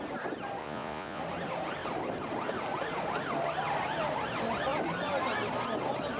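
Red Arrows' BAE Hawk jets heard from the ground: a steady jet roar with many overlapping wavering tones sweeping up and down.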